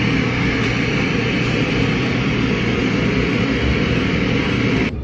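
Steady droning hum with an even hiss. It drops away suddenly to a quieter background near the end.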